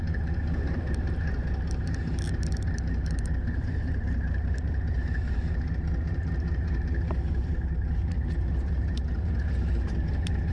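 Fishing boat's engine running steadily: an even, constant low hum with a higher tone above it, and a few faint ticks.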